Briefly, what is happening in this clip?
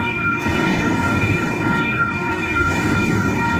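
A double-stack intermodal freight train of TTX well cars rolls steadily past, its wheels and cars giving a continuous rumble. Several steady high ringing tones sound over it throughout.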